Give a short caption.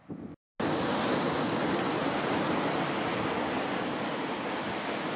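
Surf breaking on a sandy, rocky beach.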